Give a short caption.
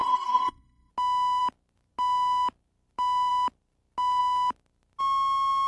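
Countdown beeps on a broadcast tape slate.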